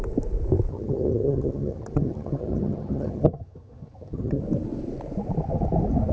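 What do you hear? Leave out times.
Muffled underwater rumbling and gurgling of moving water, picked up by a GoPro in its waterproof housing while submerged. It surges and eases unevenly.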